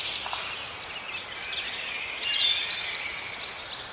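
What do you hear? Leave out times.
Many small birds chirping and twittering in quick, overlapping calls, over a steady thin high tone.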